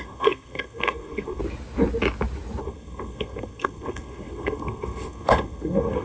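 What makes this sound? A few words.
cornstarch chewing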